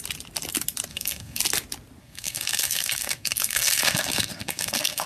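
Clear plastic shrink wrap being torn and peeled off a deck of playing cards, crinkling irregularly. It is sparse at first, then busier from about halfway.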